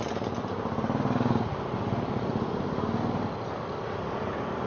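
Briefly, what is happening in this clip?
Riding noise from a moving motorcycle.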